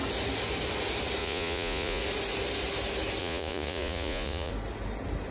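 Christ Genius Vitesse C160 rollover car wash spraying: a loud, steady hiss of water jets over the machine's low hum. The hiss falls away about three-quarters of the way through, leaving the low hum.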